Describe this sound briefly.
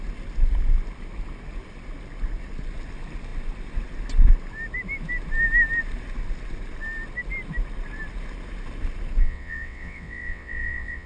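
Wind buffeting the GoPro's microphone over rushing river water.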